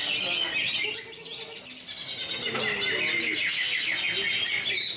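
Green leafbird (cucak hijau) singing a fast, unbroken stream of varied chirps, trills and whistles, with a long high whistle about a second in.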